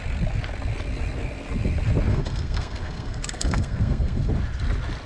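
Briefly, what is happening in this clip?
Wind buffeting the microphone of a moving mountain bike, with the bike rattling and clicking over a rough dirt trail.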